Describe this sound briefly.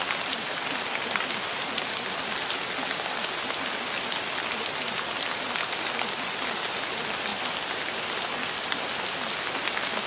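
Steady rain: an even hiss of rainfall with many small drop ticks scattered through it.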